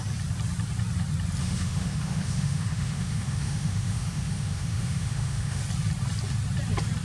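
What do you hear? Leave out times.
Steady low mechanical rumble.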